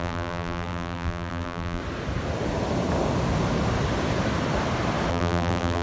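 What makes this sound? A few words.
ocean waves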